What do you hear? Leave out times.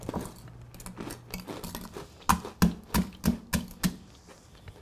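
Stone pestle pounding and grinding dry chocolate cookie pieces into crumbs in a stone mortar.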